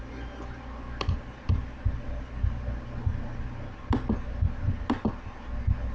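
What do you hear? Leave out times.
Computer mouse buttons clicking a number of times at irregular intervals: a few sharp clicks mixed with duller low knocks, over a steady low hum.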